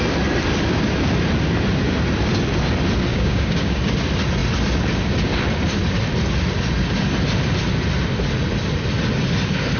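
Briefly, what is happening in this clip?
Freight train of covered hopper cars rolling past, a steady rumble of steel wheels on rail with clicking over the rail joints.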